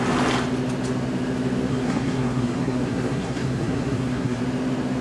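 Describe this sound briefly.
Steady electric hum from a Lionel toy train layout running on AC power.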